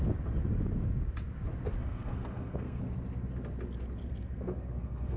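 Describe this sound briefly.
Steady low hum of the sportfishing boat's engine running, with other people's voices heard now and then over it.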